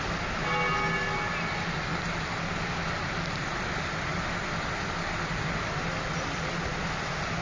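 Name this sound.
church bell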